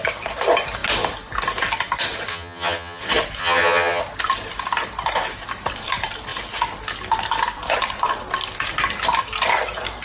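Spoon stirring and pressing wet blended cucumber-ginger pulp in a plastic sieve to force the juice through, a run of short irregular scraping strokes, with juice dripping into the glass bowl below.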